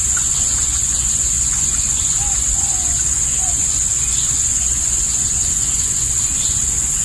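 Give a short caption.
Steady, high-pitched drone of an insect chorus.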